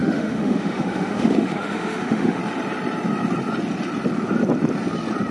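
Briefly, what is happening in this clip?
Distant tractor engine running steadily under load as it hauls a loaded trolley, with wind buffeting the microphone.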